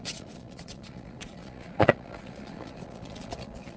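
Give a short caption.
Light rustles and taps from handling shaped bread dough on a paper-lined baking tray.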